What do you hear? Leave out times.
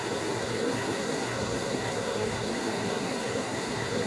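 Steady machine hiss with a faint hum under it.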